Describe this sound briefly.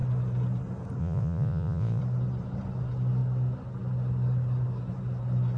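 EZGO TXT electric golf cart driving at a steady speed, its motor and drivetrain giving a steady low hum under tyre and wind noise.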